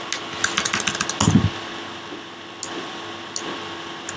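Computer keyboard typing: a quick run of key clicks between about half a second and one and a half seconds in, with one heavier thump among them, then a few scattered key presses near the end.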